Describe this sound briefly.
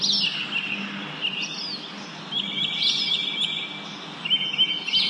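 Birds chirping and singing in quick, repeated short phrases.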